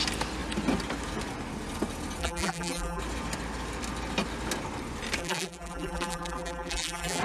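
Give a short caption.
1970 Cadillac De Ville's V8 engine idling steadily, heard from inside the cabin.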